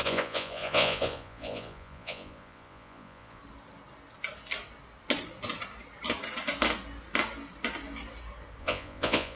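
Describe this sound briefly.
Metal wire puzzles clinking and clicking as they are handled, in irregular clusters of light clicks separated by short pauses.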